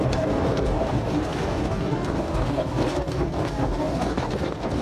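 Automatic car wash heard from inside the car's cabin: spinning cloth brushes slap and scrub against the body and glass while water sprays over the car. The result is a loud, steady rushing noise broken by many quick slaps.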